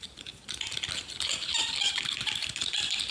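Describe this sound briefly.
Handling noises over a tray of slime: small plastic clicks and taps and scratchy scraping, in scattered bursts.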